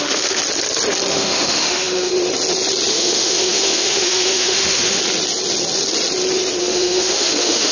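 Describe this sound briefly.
White upright vacuum cleaner running over carpet, sucking up a litter of confetti, foil and balloon scraps that rattle and clink as they go up, over a steady motor whine. The footage is played at double speed, which raises the pitch.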